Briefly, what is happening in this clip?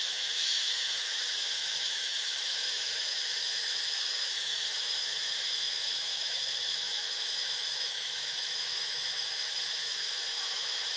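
Daytime insect chorus: a steady shrill buzz.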